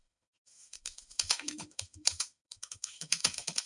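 Computer keyboard typing: after a near-silent first second, a fast, uneven run of key clicks.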